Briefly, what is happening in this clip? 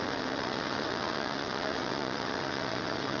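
Wood-Mizer LT15 bandsaw mill sawing a pine log: the head's engine runs steadily under load while the band blade cuts.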